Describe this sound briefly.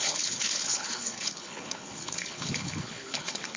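Aerosol spray-paint cans in use: short hissing spray bursts with sharp metallic clicks and clinks of the cans.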